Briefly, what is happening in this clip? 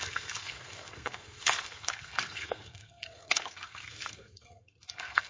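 Hands rummaging through mud and plant debris in shallow water on a mesh fishing net, with small irregular splashes, drips and trickling water.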